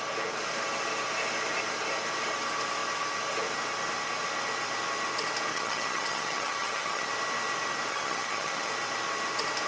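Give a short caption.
Metal lathe running steadily with a constant whine as a twist drill, held in a tailstock Jacobs chuck, peck-drills into a spinning aluminium workpiece.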